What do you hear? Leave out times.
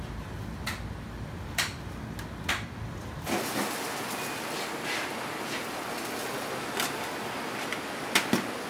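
Scattered light clicks and knocks of steel tongs and a steel tray as raw steaks on paper towels are handled, over steady kitchen noise.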